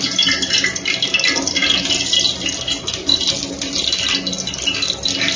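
Cooking oil poured into a hot steel wok, hissing and crackling steadily as it heats.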